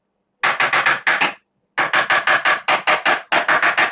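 Rapid knocking on a wooden IKEA bed frame as its top rail is pounded down onto the upright posts: two quick runs of sharp blows, about six a second, with a short pause between them.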